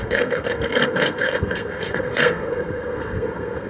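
Homemade LEGO spinning top spinning on a studded LEGO baseplate, its plastic scraping with a rapid, fading rattle as it slows. A little over two seconds in there is one sharp plastic clack as it tips over.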